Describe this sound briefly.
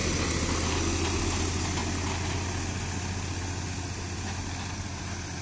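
Heavy loaded diesel lorry engines labouring up a hill road. The first lorry's engine fades steadily as it moves away.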